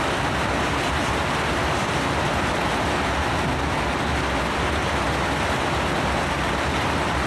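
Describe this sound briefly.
Steady rain falling, an even unbroken hiss of many drops that neither builds nor eases.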